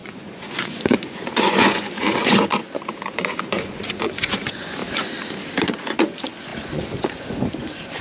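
Irregular knocks and clicks of handling gear aboard a small fishing skiff, over a steady hiss.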